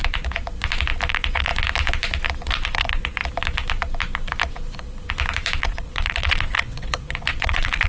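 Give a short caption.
Typing on an Owlab Spring Alice-layout mechanical keyboard with lubed C3 Banana Split linear switches, an FR4 plate, foam inside and GMK keycaps.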